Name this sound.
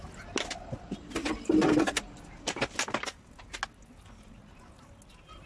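chainsaw handling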